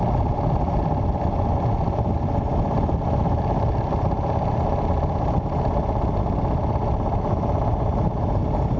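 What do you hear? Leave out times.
Motorcycle running steadily at cruising speed on the highway, its engine tone under constant rushing wind noise.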